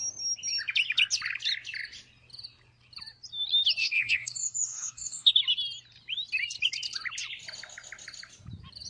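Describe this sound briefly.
Common nightingale singing: varied phrases of rapid repeated notes, trills and whistles, separated by short pauses.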